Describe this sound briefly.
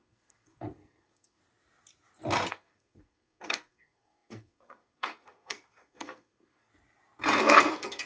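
Sharp clicks and knocks of hands and small handling on a stained glass panel lying on a wooden workbench, irregular and of varying loudness.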